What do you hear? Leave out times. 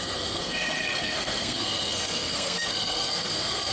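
Metal roll forming factory machinery running, with a steady mechanical noise and frequent sharp metal clanks and knocks.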